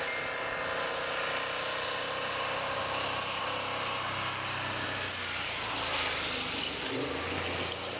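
Class 47 diesel locomotive hauling a passenger train towards the listener, its engine working hard with a steady drone whose lowest note deepens near the end.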